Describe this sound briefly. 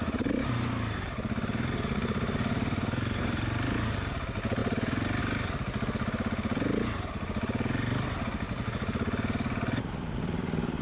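KTM 690's single-cylinder engine under a rider's throttle, pitch rising and falling with several short blips on a muddy trail.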